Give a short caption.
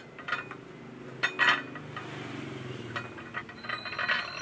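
Sharp metal clinks and taps from work on a motorcycle monoshock and its coil spring in a homemade steel-plate and threaded-rod spring press.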